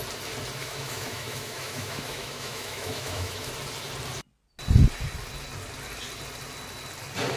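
Mutton keema and potatoes cooking in a kadhai, a faint steady sizzling hiss as a spatula stirs them. Just past the middle the sound drops out for a moment and a dull low thump follows.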